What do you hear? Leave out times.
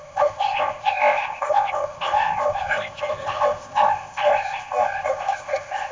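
Beagles baying on a rabbit's scent line.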